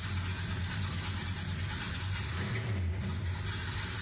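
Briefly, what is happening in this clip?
Dodge Super Bee's 440 Six Pack V8 running at a high fast idle just after starting, its pitch rising and dipping a couple of times. The engine has been sitting a long time and has not yet settled down to idle.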